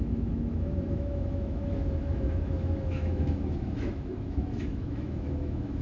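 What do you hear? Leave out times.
City bus cabin noise: a steady low engine and road rumble with a faint wavering whine from the drivetrain.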